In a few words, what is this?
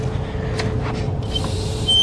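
faucet valve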